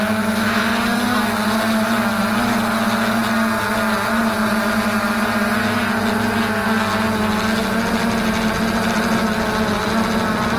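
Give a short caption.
FreeX Skyview quadcopter's electric motors and propellers whining, heard close from the camera on the quadcopter.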